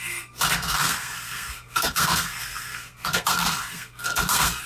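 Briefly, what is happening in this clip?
LEGO MINDSTORMS Robot Inventor MindCuber-RI robot working a Rubik's Cube.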